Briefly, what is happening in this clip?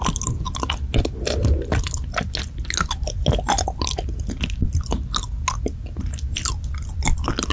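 Close-up chewing of a soft, fudgy planet-shaped chocolate ball.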